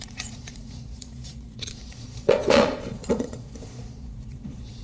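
Metal PEX fittings clinking and ticking against the brass body of a water pressure regulator as they are handled and threaded on by hand, with a louder pair of clinks about two and a half seconds in.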